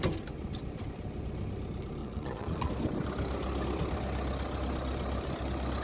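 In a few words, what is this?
excavator engine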